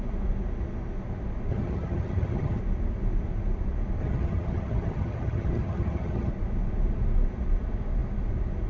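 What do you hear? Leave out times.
Steady low rumble of a car driving slowly, heard from inside the cabin: engine running and tyres rolling on a packed-snow road.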